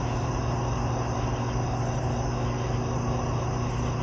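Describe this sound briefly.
Crickets chirping in a steady, continuous night chorus.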